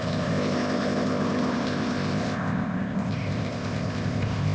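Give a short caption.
A 1965 American LaFrance fire truck's big gasoline engine revving under load as the heavy truck slides around in snow on chained tyres, its pitch rising and falling.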